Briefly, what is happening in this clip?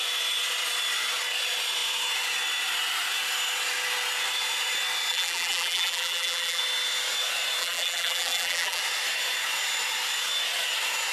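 Bondi Boost blowout brush, a hot-air styling brush, running loudly.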